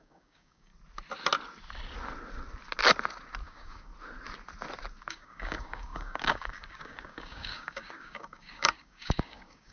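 Footsteps crunching through dry grass and brittle brush, with irregular crackling and rustling and a few louder knocks; the sound starts about half a second in after a brief silence.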